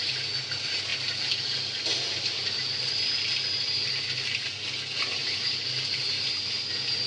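Peanuts tumbling in a rotating stainless-steel sugar-coating pan: a steady rushing rattle over the machine's low hum, with a thin, steady high whine on top.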